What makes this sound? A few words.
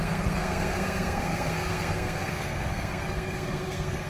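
tractor engine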